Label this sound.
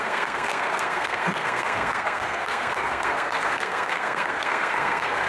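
applause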